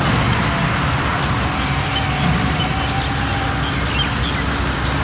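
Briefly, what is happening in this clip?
A distant shunting locomotive makes a steady low rumble.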